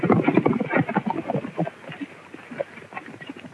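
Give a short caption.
Horses moving at night in an old 1930s film soundtrack, their hooves and tack clattering irregularly.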